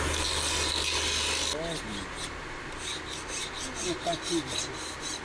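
An electric grinding wheel runs with a steady motor hum and grinding hiss as the knife handle is pressed against it, cut off abruptly about one and a half seconds in. Then a hand file rasps along the edge of the wooden-scaled knife handle in quick, evenly repeated strokes.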